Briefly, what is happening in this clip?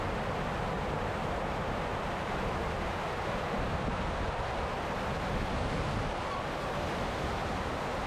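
Steady rushing of water and the raft sliding through an enclosed waterslide tube, with wind on the microphone.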